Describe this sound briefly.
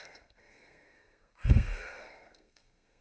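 Handling of a plastic water bottle and drinking from it.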